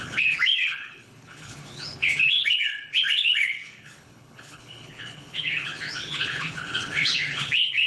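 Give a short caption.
Red-whiskered bulbuls singing.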